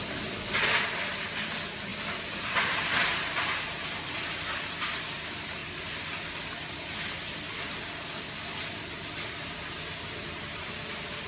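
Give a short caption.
Plastic granulating line running: a sound-insulated SHINI SG-4390 granulator grinding conveyor-fed plastic parts, with its air-conveying dust separator, heard as a steady rushing hiss.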